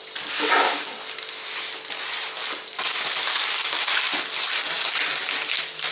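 A sharp knock right at the start, then clear plastic cling-film wrapping crinkling and rustling as hands grab and move the wrapped packages.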